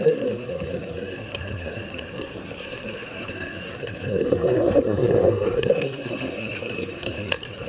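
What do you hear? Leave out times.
Air bubbling out of diving helmets, heard underwater.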